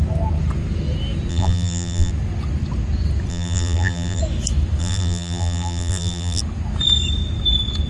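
A macaque eating a ripe mango close up: soft, wet chewing with a few sharp clicks over a low steady rumble. A thin high tone sounds briefly near the end.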